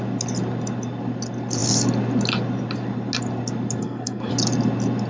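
Computer keyboard being typed on: a scatter of light, irregular key clicks, with a brief soft hiss about two seconds in.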